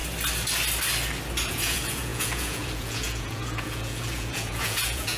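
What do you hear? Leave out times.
Shopping cart rolling, irregular rattles and clinks over a steady low hum.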